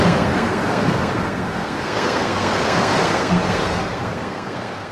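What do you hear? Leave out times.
Sea surf.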